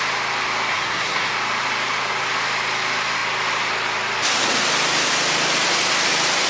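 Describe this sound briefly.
Pressure washer running with a steady motor note.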